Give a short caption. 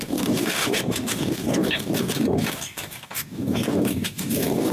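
Dry brush and branches crackling and snapping under boots as a man stomps on a load piled in a pickup truck bed to compact it, in repeated surges.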